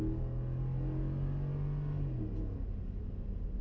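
Ford F-150's 5.0-litre V8 heard from inside the cab while accelerating, its pitch climbing steadily, then dropping back just over two seconds in.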